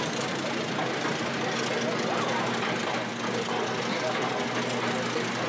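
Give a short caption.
Miniature park train running on its narrow-gauge track, heard from aboard: wheels clicking over the rail joints over a steady engine hum.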